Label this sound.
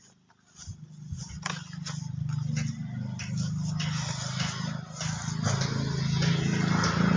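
engine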